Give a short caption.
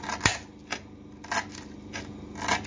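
Kitchen knife finely chopping fresh coriander leaves on a plate.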